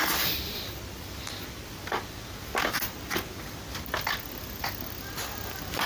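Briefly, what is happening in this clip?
Rustling and scattered sharp clicks of a mains cable being handled and its plug pushed into a power strip.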